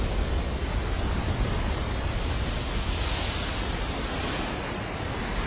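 Steady roar of a huge breaking ocean wave with wind noise, cutting off abruptly near the end.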